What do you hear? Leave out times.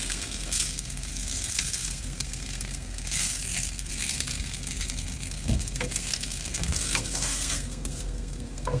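Rice logs frying in a little oil on a cast-iron griddle pan: a steady sizzle, with a few light knocks as wooden spatulas turn them against the pan.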